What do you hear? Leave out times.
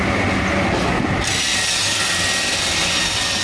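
Log segment saw running steadily and cross-cutting a raw wood log into short segments.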